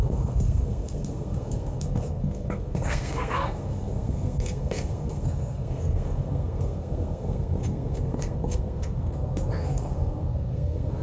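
Metal putty knife scraping and spreading putty along a chewed door frame: a run of short, scratchy strokes and taps, a few louder scrapes among them, over a low steady rumble.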